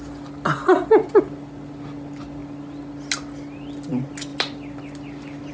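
Eating mouth sounds: a brief hummed vocal sound about half a second in, then a few sharp wet clicks and smacks from lips and licked fingers, over a steady low hum.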